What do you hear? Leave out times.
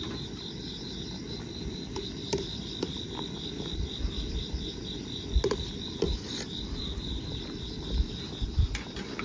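Crickets chirping in a steady, evenly pulsing high trill.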